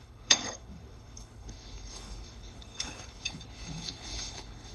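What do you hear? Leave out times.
Knife and fork cutting and scraping on a plate.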